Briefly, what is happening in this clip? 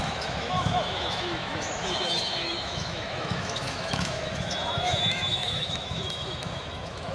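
Indoor volleyball hall during play: a continuous mix of players' shouts and spectators' voices, with repeated sharp smacks of balls being struck and bouncing. High-pitched squeaks come and go throughout.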